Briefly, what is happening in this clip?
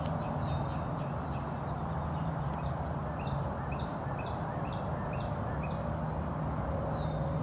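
Wild birds calling over a steady low hum.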